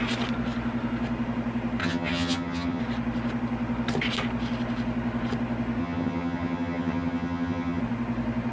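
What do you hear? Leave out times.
Close-up eating sounds of deep-dish pizza: bites into the slice, chewing, and pieces being dipped into a cup of ranch.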